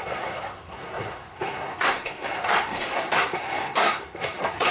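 Short scratchy rustles, five in the second half, as kittens scramble on a terry towel under a stroking hand.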